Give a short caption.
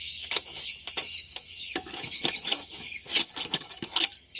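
Thin steel reinforcing bar clinking and scraping against the steel pins of a bending jig and a hooked hand bending bar as stirrups are bent. There are many irregular sharp metallic clicks and taps, some in quick clusters.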